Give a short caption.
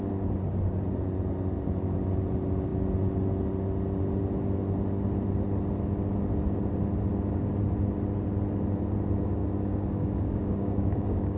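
Benelli 502C's parallel-twin engine running through its stock exhaust, recorded from the rider's seat while cruising at steady revs.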